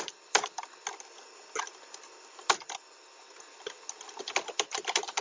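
Keystrokes on a computer keyboard: scattered single key clicks, then a quicker run of keys near the end.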